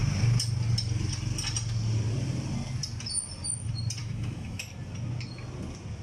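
Light metallic clicks and a few brief high-pitched clinks from engine parts and tools being handled, over a steady low hum.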